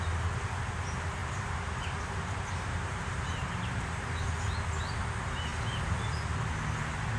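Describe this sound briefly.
Honey bees humming over an open hive, a steady drone that swells and shifts in pitch.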